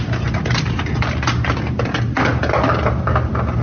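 A marble rolling down a run of cardboard toilet-paper-tube halves, clicking and rattling irregularly as it drops from one ramp to the next, with a louder knock about two and a half seconds in.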